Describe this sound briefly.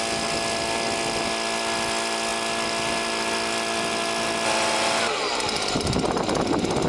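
Leaf blower running at a steady high speed, a motor tone over a strong rush of air, as it blows dry leaves off roof shingles.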